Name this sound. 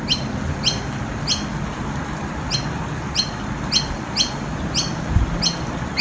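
bird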